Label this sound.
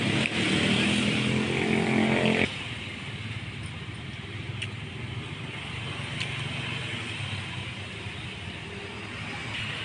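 road vehicle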